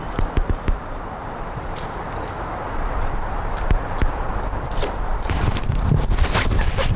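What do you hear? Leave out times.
Loud, irregular rustling and scraping of clothing rubbing against a body-worn camera's microphone, with bursts of low rumble as the wearer moves.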